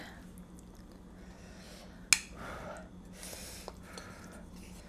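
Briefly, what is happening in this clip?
Close-miked eating of creamy spaghetti carbonara.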